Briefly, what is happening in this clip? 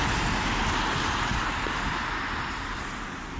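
Street traffic: the hiss of a passing car that slowly fades away.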